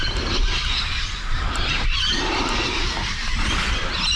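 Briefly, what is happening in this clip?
Small birds chirping and twittering on and off, with a low rumble underneath.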